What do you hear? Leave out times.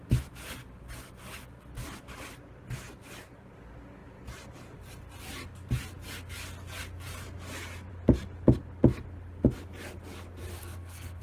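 A rag rubbed in quick repeated strokes over rough pallet boards, wiping white paint on for a weathered-gray finish. Sharp knocks break in a few times.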